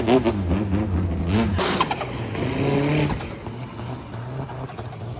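Car engine of a long-tail racing boat running hard at high revs, its pitch wavering rapidly up and down, then rising once more before the sound drops away after about three seconds.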